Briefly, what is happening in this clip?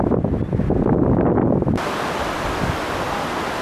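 Outdoor wind buffeting the microphone in irregular gusts.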